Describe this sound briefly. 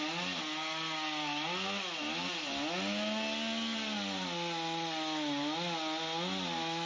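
Two-stroke chainsaw idling.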